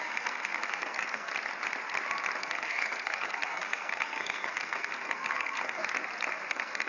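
Audience applauding: many hands clapping steadily and densely throughout.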